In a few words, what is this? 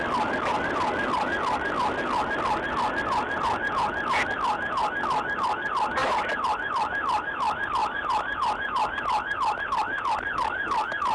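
police siren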